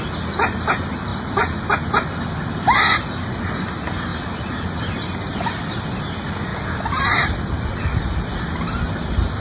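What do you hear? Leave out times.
A squirrel making short, chicken-like barking calls, each dropping quickly in pitch.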